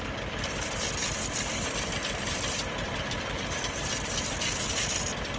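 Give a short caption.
Wood lathe running while a hand chisel cuts a spinning wooden rolling pin. Scraping cuts come and go in strokes over the steady running of the machine.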